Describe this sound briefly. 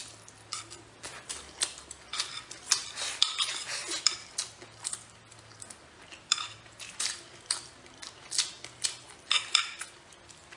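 Chopsticks clicking and scraping against a plate and through the bones of a braised fish, a quick irregular run of small clicks.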